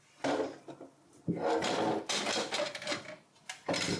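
Front panel of a Lenovo ThinkStation S20 tower case being fitted back onto the steel chassis. A sharp click at the start, a knock about half a second in, a run of clattering and scraping in the middle, and more clicks and knocks near the end as the panel is pushed into place.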